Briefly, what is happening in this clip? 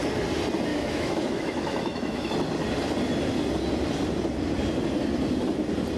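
BNSF intermodal freight train's cars, loaded with truck trailers, rolling past at speed: a loud, steady rumble of steel wheels on rail with a rapid clickety-clack over the rail joints and a faint high-pitched wheel whine.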